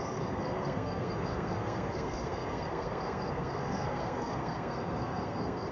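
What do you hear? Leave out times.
Insects chirping in a fast, even pulse over the steady low rumble of a Boeing 737-800's CFM56 jet engines at low power as the airliner taxis after landing.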